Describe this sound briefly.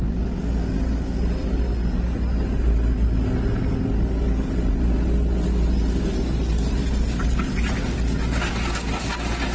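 SANY SY215C excavator's diesel engine running steadily under working load, heard from inside the cab.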